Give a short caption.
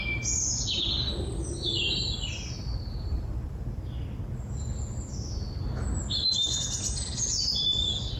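Small songbirds singing.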